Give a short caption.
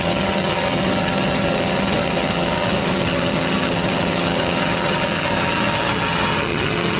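Sig Kadet Senior model airplane's engine running at a steady pitch and throttle setting, heard from the onboard camera.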